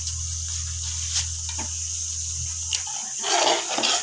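Masala sizzling steadily in oil in an aluminium pot, with a few light ladle clicks. About three and a half seconds in, the metal ladle starts stirring a spoonful of yogurt into the masala, an irregular, louder stirring noise. A low hum under the first three seconds stops.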